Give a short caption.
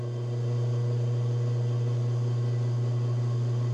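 Metal lathe running with a steady motor hum.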